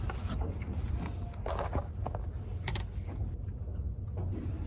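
Handling noise close to the microphone as a knit sweater sleeve and arm brush past it: light rustling over a low steady rumble, with several sharp clicks and creaks, the loudest cluster a little under two seconds in.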